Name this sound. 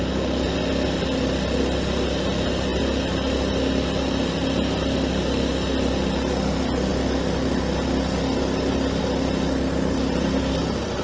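boat motor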